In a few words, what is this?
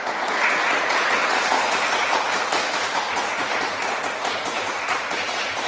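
applause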